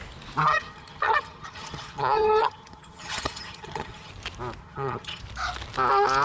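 Geese honking in a run of calls: several short honks, then two longer, louder honks, one midway and one near the end.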